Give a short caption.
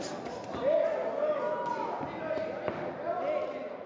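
Kickboxing bout heard in a large, echoing hall: a handful of sharp thuds from strikes landing and feet on the ring canvas, over voices calling out around the ring.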